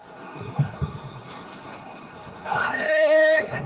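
A man's voice over the loudspeaker holds one long, drawn-out chanted call, starting near the end. Before it there are a few seconds of low crowd noise.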